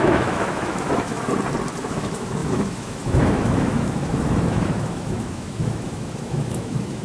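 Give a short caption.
Thunderstorm.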